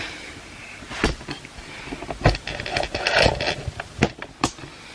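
Handling noise: scattered sharp clicks and knocks with light crackling of a plastic blister pack being handled. The loudest knock comes about four seconds in.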